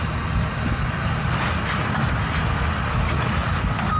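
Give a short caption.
Cat hydraulic excavator's diesel engine running steadily, with a few sharp knocks from the demolition debris it is working.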